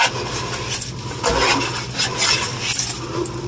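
A washcloth wiping and rubbing over a toilet's plastic seat hinges and porcelain tank, in a few short scrubbing strokes; the loudest come near the start and about a second in.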